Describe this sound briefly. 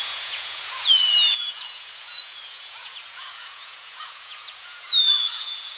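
Nature ambience of insects trilling in a fast, steady pulsing chorus.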